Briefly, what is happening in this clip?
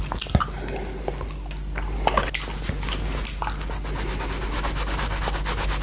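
Mouth sounds of a tongue licking a glass plate with popping candy: wet smacks and scattered sharp clicks and crackles.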